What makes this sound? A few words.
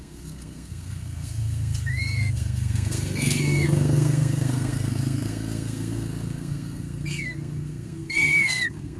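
raptor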